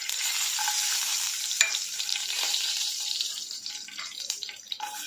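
Cashew nuts sizzling in hot oil in a kadai: a steady frying hiss that fades over the last couple of seconds, with one sharp click about one and a half seconds in.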